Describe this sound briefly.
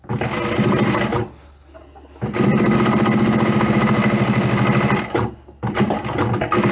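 Electric sewing machine stitching a bag lining's bottom opening closed, in three runs with short pauses between.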